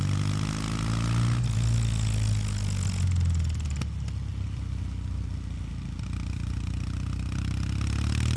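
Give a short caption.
Kawasaki W800 Street's air-cooled parallel-twin engine on its stock exhaust, heard from the saddle while riding. The engine note rises in pitch under acceleration and drops back sharply at each gear change, several times over, with stretches of steadier cruising and easing off between.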